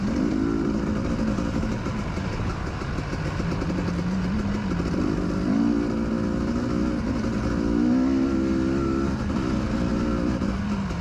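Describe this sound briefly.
Dirt bike engine running under way, its pitch rising and falling with the throttle.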